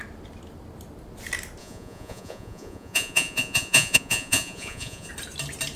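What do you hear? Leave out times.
A wire whisk beating a thin egg-and-milk mixture in a glass bowl.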